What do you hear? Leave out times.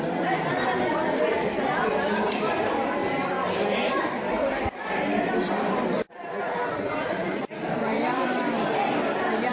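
Several people talking at once, overlapping chatter in a large hall.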